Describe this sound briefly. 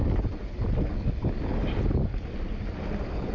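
Mountain bike riding down a dirt trail: wind buffeting the camera microphone over the rumble of the tyres, with frequent irregular knocks and rattles from the bike over bumps.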